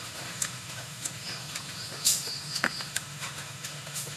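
Close mouth sounds of eating grilled pork ears and intestines: scattered crisp crunches and wet smacks, the loudest a little over two seconds in, over a steady low hum.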